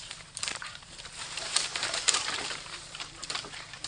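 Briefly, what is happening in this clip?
Dry sticks and brushwood snapping and crackling, with leaves rustling, as branches are broken and pulled out of the undergrowth by hand.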